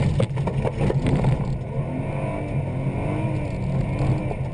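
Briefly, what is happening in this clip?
Rally car engine heard from inside the cabin at full effort, its revs climbing and dropping again and again through gear changes, over a steady rumble of road noise.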